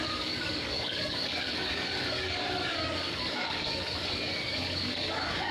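Steady running, trickling water in a goldfish aquarium.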